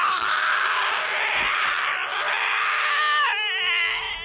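A young man's voice-acted anguished screaming and sobbing: a hoarse, strained cry that turns into shaky, wavering wails before breaking off near the end.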